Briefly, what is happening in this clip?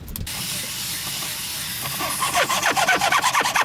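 A few light knocks.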